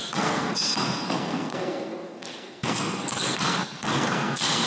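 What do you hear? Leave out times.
A basketball being dribbled and bounced on a gym floor, with thuds repeating irregularly and echoing in a large hall.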